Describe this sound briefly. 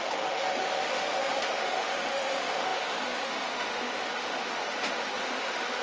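Drill press motor running steadily as the bit cuts a hole in aluminum plate, a hiss with a steady hum, with a few faint ticks.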